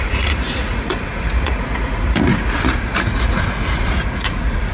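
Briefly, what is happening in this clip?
Metal tripod legs of a Celestron AstroMaster LT 70 AZ telescope being handled, their plastic leg brace and clamps clicking and knocking. The clicks are scattered.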